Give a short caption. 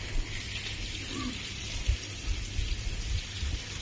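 Swimming-pool water splashing and running in a steady hiss, with a low hum underneath.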